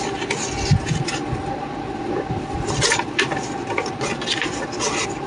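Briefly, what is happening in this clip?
Hands handling a plastic model kit's box and bagged parts: scattered light clicks and crinkles of plastic and cardboard.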